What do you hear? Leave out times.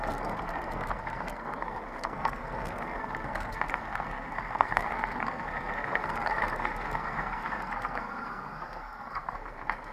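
Mountain bike riding fast over a gravel path: a steady rush of tyre noise on loose stones, with frequent sharp clicks and rattles.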